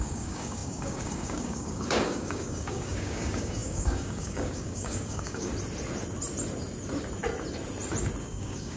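Footsteps on an elevated steel walkway, with insects chirping high and repeatedly in the surrounding trees. One sharp click about one and a half seconds in.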